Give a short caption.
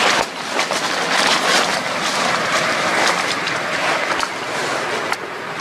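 Dry leaf litter rustling and crackling as macaques move and scuffle through it, a steady noisy rustle broken by many short, sharp crackles.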